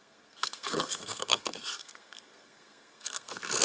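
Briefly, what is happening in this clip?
Folded paper collector's checklist leaflet being handled and unfolded.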